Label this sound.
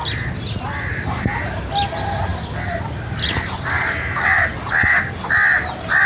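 crow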